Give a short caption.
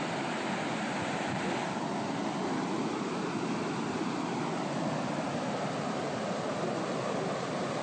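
Floodwater rushing steadily, pouring in a churning sheet over the edge of a flooded road into a flooded field.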